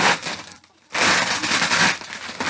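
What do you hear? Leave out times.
Plastic bubble wrap that is sticky on one side crackling and rustling as it is pulled and peeled off a boxed item.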